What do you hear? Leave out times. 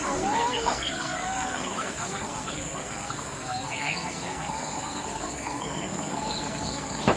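Outdoor forest ambience: birds chirping and calling over a steady high-pitched hiss.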